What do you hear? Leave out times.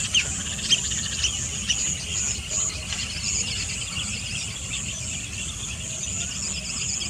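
Outdoor marsh ambience: a steady high chorus of insects trilling.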